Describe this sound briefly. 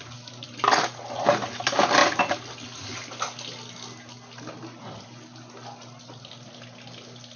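Water splashing and pouring at a faucet into plastic laundry basins during hand-washing of clothes.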